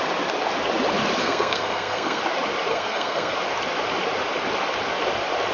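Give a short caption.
A small stream running steadily over a shallow, rocky riffle.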